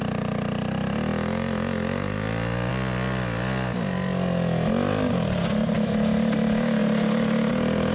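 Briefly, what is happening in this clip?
Heavily modified 212 cc clone go-kart engine, a single-cylinder four-stroke that has been bored out, ported and polished, running hard under load. Its pitch drops and climbs back up several times as the kart backs off and accelerates again.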